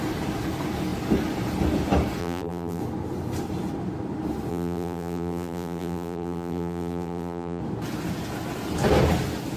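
Dishes and steel utensils being handled at a kitchen sink: a couple of light knocks a second or two in, then one louder clatter near the end, over a steady background hum.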